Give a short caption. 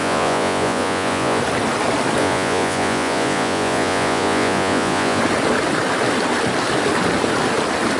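Rocky forest stream rushing over boulders.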